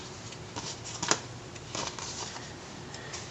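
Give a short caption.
A paper sticker sheet being handled and slid over a planner page: faint rustling with a few soft taps and clicks.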